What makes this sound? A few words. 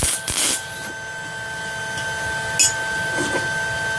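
air blow gun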